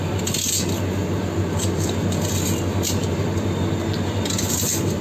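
A knife cutting firm raw green mango flesh away from the stone, a few short crisp cuts spaced out over a few seconds.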